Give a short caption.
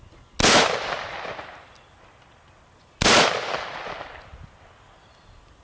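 AR-15 rifle in .223/5.56 NATO fired semi-automatically.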